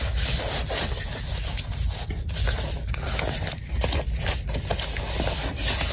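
Hands rubbing and pressing a paper piece down onto a glued paper journal page: an irregular dry rustling and scraping of paper, made of many short strokes.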